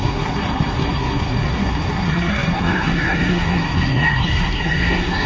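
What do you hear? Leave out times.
Fire truck sirens: long siren tones sliding slowly down in pitch.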